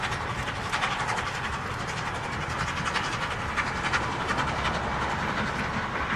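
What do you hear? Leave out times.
Norfolk & Western J-class 611, a 4-8-4 steam locomotive, passing with its passenger train: a steady rumble with rapid clickety-clack from the wheels.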